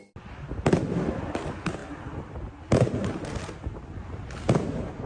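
Fireworks fired from a drifting car: about eight sharp bangs at irregular spacing, over a steady noisy rush between them.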